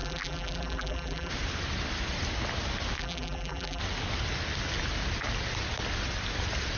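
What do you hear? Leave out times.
Steady rain falling.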